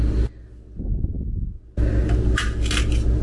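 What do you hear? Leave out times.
A plastic pour-over dripper and a glass being handled and set in place on a counter: scattered light clicks and knocks.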